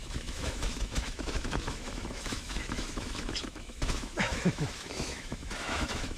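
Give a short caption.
Mountain bike riding fast down a rocky trail covered in fallen leaves: tyres rolling and crunching through the leaf litter, with constant clattering and knocking as the bike rattles over rocks and roots, over a low rumble of wind on the camera microphone.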